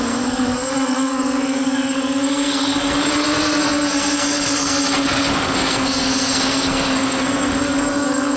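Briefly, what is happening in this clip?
Brushless motors and propellers of an EMAX 250-size FPV quadcopter, heard from its onboard camera.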